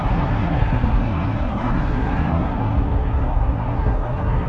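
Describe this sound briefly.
Yamaha XSR155 single-cylinder motorcycle engine cruising on a steady note under heavy wind noise.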